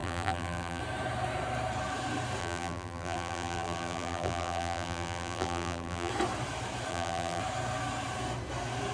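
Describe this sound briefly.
Johnford VMC 2024 vertical machining center running, its CAT 40 spindle at the top speed of 6,000 RPM giving a steady whine.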